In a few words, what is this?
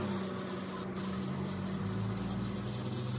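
engine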